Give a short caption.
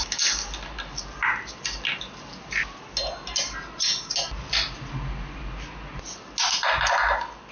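Steel gearbox gears and shafts of a Triumph Tiger Cub engine clicking and clinking as they are fitted by hand into the aluminium crankcase, with a few longer metal scrapes as parts slide into place.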